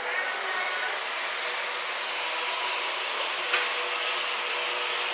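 A steady whirring motor noise from an appliance running indoors: an even hiss with a faint, constant high whine, and one brief click about two-thirds of the way through.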